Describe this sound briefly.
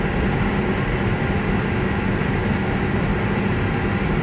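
Steady hum in an Airbus A319 cockpit on the ground: the engines at idle and the cockpit ventilation and avionics fans running, with several steady tones held throughout and no build-up of takeoff power.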